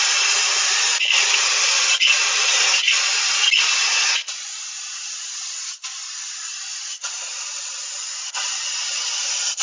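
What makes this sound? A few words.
spray paint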